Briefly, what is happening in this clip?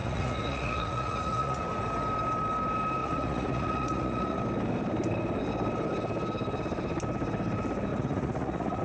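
Two military helicopters, a Mi-17 and a Gazelle, hovering close by: steady rotor and turbine noise with a constant high turbine whine.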